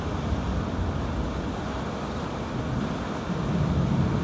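Thunderstorm noise: a steady low rumble that swells about three seconds in.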